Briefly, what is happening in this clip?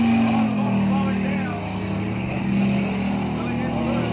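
Off-road 4x4 engine revving hard under load, its pitch holding, dropping and climbing again as the throttle is worked.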